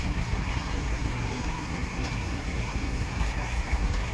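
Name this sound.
truck engine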